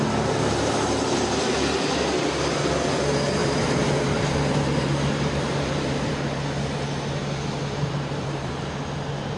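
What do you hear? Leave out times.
Class 175 diesel multiple unit moving along the platform, its diesel engine running with a steady low hum over wheel and rail rumble.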